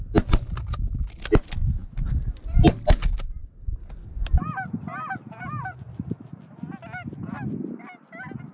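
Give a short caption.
A quick run of shotgun blasts.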